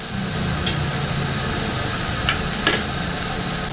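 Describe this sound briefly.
Korean pan-fried dumplings sizzling steadily in oil on a flat griddle.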